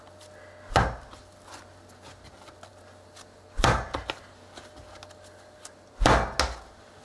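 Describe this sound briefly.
Bread dough being kneaded by hand on a bamboo cutting board.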